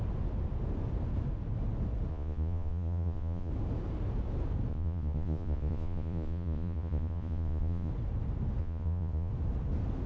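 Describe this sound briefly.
Steady low rumble of a car driving along a road, with wind buffeting the microphone.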